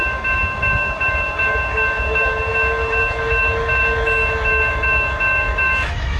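Railroad grade-crossing warning bell ringing rapidly, about three strokes a second, over a low rumble; the bell cuts off suddenly near the end.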